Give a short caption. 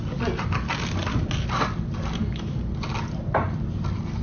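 Forks and spoons tapping and scraping on plates and cups as people eat.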